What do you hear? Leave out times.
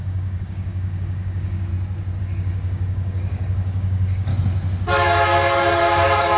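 Freight train led by three Canadian National diesel locomotives (an SD75i, an SD70ACE and an ES44AC-H) approaching and passing.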